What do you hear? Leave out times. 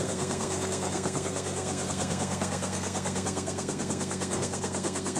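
Small Robinson helicopter running close by, its rotor beating in a fast, even chop over a steady engine drone.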